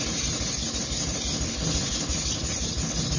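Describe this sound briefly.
Kitchen knife blade being ground on a whetstone.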